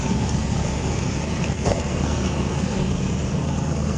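Steady engine hum and road noise from aboard a moving vehicle, with a single short knock about two seconds in.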